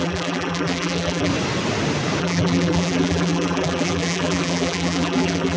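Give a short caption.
Steady, even rushing noise of an industrial hall, with no clear pitch.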